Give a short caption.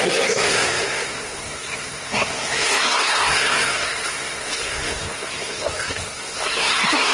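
Small sea waves breaking at the shore and washing up a sandy beach among rocks, each surge of surf swelling and fading away, about seven in a row.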